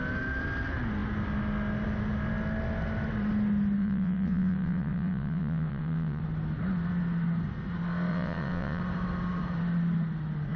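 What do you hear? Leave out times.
Motorcycle engine under way, its note stepping up and down with throttle and gear changes.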